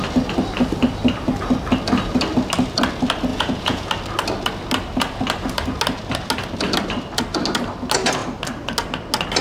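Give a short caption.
Mallet blows on wood-carving chisels cutting into wood.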